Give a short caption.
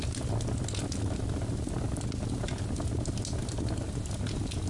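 Fireplace fire crackling: a steady low rumble of burning flames with small sharp crackles and pops scattered irregularly throughout.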